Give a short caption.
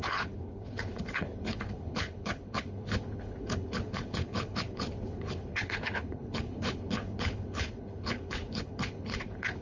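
Kitchen knife cutting vegetables on a cutting board.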